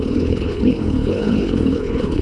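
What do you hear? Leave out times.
Two-stroke KTM EXC enduro motorcycle engine revving up and down while riding a rocky trail, with clattering over the rocks.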